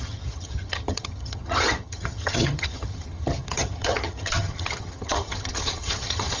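Plastic shrink wrap being torn and peeled off a trading-card hobby box, crinkling with irregular sharp crackles.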